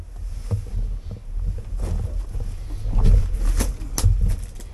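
Footsteps on a rocky, gravelly cave floor, with short scrapes and clicks that come thickest in the second half over a steady low rumble.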